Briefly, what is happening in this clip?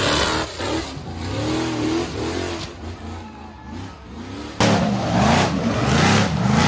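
Rock bouncer buggy engine revving hard in repeated rising and falling bursts as the buggy crawls and bounces up a rocky hill.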